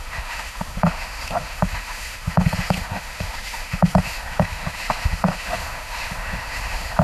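Footsteps wading through ankle-deep water, a short splash about every half second, with light wind on the microphone.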